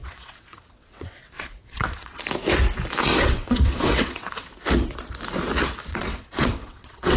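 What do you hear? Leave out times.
Glittery slime mixed with clay being squeezed, stretched and folded by hand: wet squishing with many small sharp clicks, in irregular bursts.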